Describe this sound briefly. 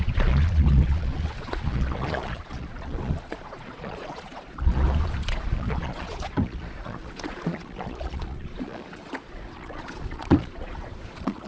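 Kayak paddle strokes: the blades dipping and splashing, with water dripping off them, over a low rumble of wind on the microphone that comes and goes.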